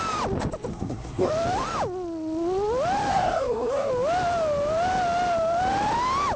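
FPV quadcopter's brushless motors and propellers whining, the pitch sliding up and down with the throttle. The whine cuts out briefly about half a second in, swoops back up, then climbs steadily before dropping away sharply near the end.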